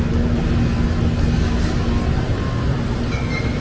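Steady rumble of city street traffic, with a low engine hum that fades out about halfway through.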